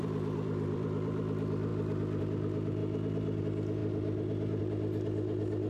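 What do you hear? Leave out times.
Nissan GT-R R35's twin-turbo 3.8-litre V6 idling at a steady, unchanging engine speed through its quad exhaust.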